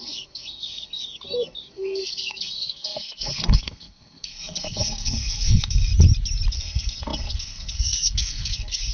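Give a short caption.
Nestlings begging in the nest: a dense, continuous high-pitched chirping.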